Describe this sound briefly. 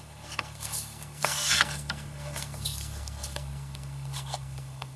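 Hard plastic toy car track pieces and connectors being handled and pushed together: scattered clicks, snaps and rubbing of plastic.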